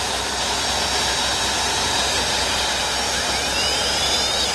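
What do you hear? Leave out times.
Turbine engines of a Mystic powerboat running at low power with a steady jet-like whine and rush.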